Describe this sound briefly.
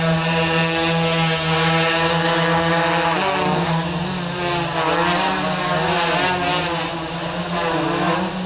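Quadcopter's four brushless motors (MS2208) and 8-inch props running in hover with the battery running low.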